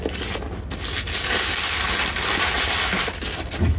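Tissue paper rustling as it is unfolded and pulled back inside a cardboard gift box, starting about a second in.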